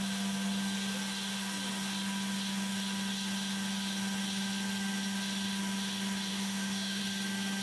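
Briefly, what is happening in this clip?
CNC router spindle running at steady speed while a small end mill cuts a slot in foam board: a constant motor hum with several steady higher tones over a hiss.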